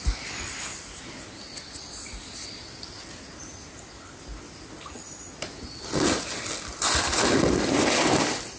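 Hands working a collapsible mesh fish trap: faint small clicks and light rustling over quiet outdoor ambience with a few brief bird chirps, then louder rustling in bursts from about five and a half seconds in as he reaches down for the bait bag.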